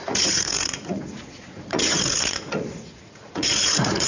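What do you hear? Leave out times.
Hand ratchet clicking in repeated strokes as it turns the forcing screw of a bushing press tool, pressing a rubber bushing out of a leaf spring eye.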